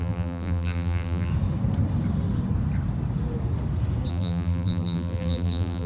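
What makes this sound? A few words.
duck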